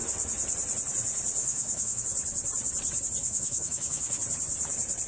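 A high-pitched insect chorus, trilling in a fast, even pulse.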